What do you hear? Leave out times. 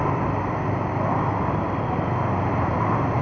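Bajaj Avenger motorcycle's single-cylinder engine running steadily while riding, with wind and road noise.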